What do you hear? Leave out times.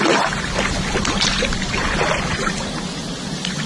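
Kayak paddle strokes: the blade dipping and pulling through the water in repeated splashy swishes, with dripping and a few sharp clicks.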